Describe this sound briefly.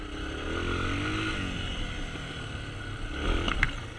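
ATV and dirt bike engines running while riding over rough grass.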